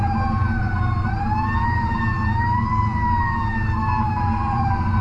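A fire truck's siren wailing, heard from inside the cab. Its tone rises, peaks a few seconds in and slowly winds down. A steady beep pulses about one and a half times a second, and the truck's Caterpillar C12 diesel drones underneath.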